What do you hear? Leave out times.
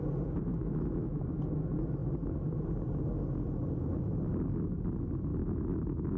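Wind rumbling over the microphone of a bike-mounted camera, with tyre noise on asphalt, while a road bike is ridden at speed.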